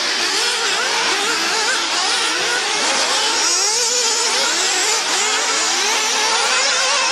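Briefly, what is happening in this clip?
Several 1/8-scale nitro RC buggy engines revving up and down around the track, many overlapping high-pitched whines rising and falling as the cars accelerate out of corners and lift off for the turns.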